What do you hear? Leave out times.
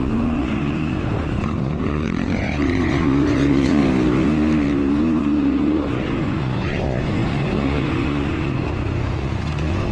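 Motocross dirt bike engine revving hard, rising and falling again and again as the rider works the throttle and gears, heard close from the bike itself.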